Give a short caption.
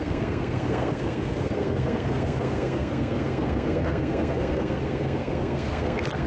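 Pickup truck driving over a rough dirt farm track, heard from the open load bed: a low engine drone under wind buffeting the microphone, with scattered knocks and rattles from the bumps.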